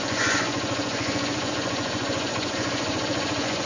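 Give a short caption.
Crows cawing now and then, short separate caws scattered through, over a steady background hum.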